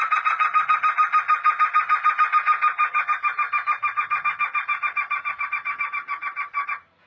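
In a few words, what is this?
laughingthrush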